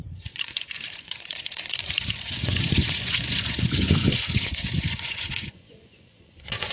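Hot oil crackling and spattering in a large aluminium pan over a wood fire, a dense run of tiny pops that stops suddenly about five and a half seconds in. Two shorter bursts of sizzling follow near the end as chana dal goes into the oil.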